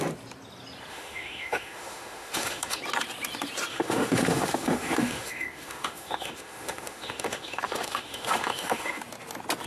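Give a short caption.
Cardboard box and packing being handled during unpacking: irregular rustling, scraping and knocks.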